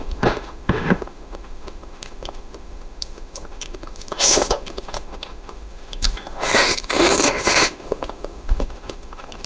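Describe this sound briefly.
A person chewing and biting into jelly-coated corn on the cob, close to the microphone.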